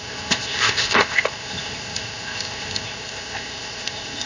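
A few scattered small clicks and taps as a metal vape coil-building jig is handled and its parts fitted together, the sharpest click about a second in.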